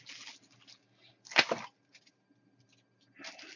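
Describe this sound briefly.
Plastic model-kit sprues being handled and swapped, rustling.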